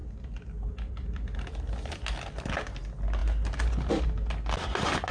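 Plastic doll packaging crinkling and clicking as it is handled. It is faint at first, then irregular crackles grow busier from about two seconds in.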